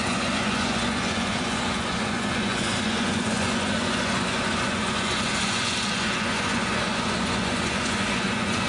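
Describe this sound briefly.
Claas Jaguar 970 forage harvester with its MAN V8 engine working under load while chopping maize.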